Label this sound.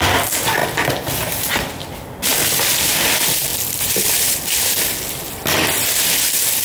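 packaging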